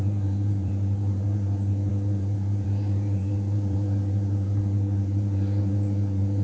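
A steady low hum with a few fainter higher tones above it, over a faint background hiss.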